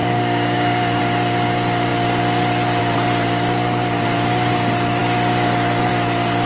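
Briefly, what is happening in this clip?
A motor running steadily at one constant pitch, a smooth even hum with no change in speed.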